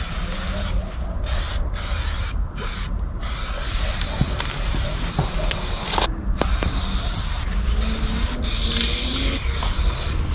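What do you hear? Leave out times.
Aerosol spray-paint can hissing against a wall in bursts of varying length, with short breaks as the painter pauses between strokes.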